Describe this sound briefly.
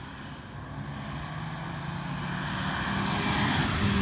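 VW Golf R test cars' turbocharged four-cylinder engines under power.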